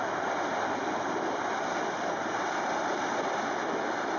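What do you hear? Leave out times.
Steady rushing of canal water churned by a passing inland cargo convoy, with a faint low engine hum.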